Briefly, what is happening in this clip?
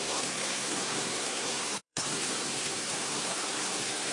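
Heavy tropical downpour: a steady hiss of rain pouring onto pavement.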